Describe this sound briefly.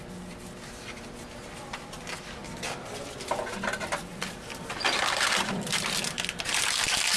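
Card-pack wrappers crinkling and tearing as football card packs are opened by hand. For the first two-thirds there are only soft rustles and light ticks of cards being handled.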